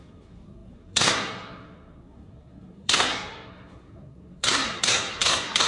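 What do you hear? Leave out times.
Glock replica air pistol firing.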